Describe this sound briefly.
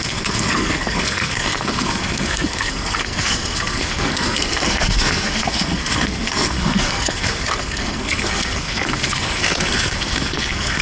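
Pigs eating sweetcorn leaves: irregular, crisp crunching and champing clicks as they chew and root in the soil.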